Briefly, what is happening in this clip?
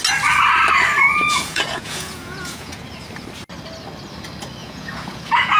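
Chickens clucking.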